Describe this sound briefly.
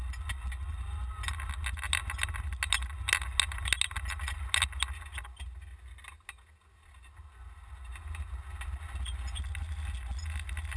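Golf cart driving, heard from a camera mounted on the cart: a loud low rumble of wind and vibration with scattered rattles and knocks.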